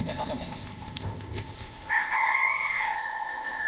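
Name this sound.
rooster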